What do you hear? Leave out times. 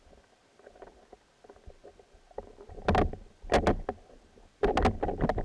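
Underwater camera housing knocking and scraping against seabed rocks and kelp over a steady low underwater rumble.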